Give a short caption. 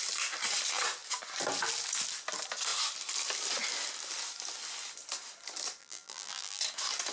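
Thin clear plastic bag around a boxed machine crinkling and rustling in irregular bursts as it is handled, with polystyrene packing pieces rubbing as they are pulled off.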